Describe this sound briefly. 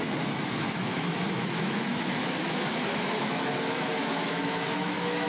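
Several demolition derby cars' engines running and revving together, a loud continuous din with wavering engine pitches.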